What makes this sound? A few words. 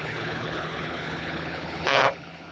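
truck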